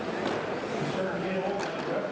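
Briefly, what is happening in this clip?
Indistinct talking in a large hall.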